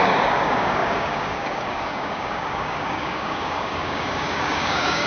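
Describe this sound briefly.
A road vehicle passing by.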